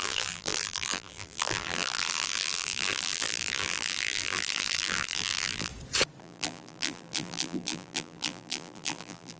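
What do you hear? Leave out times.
Hands squeezing, stretching and pressing slime, giving dense crackling and squishing in bursts that change with each clip.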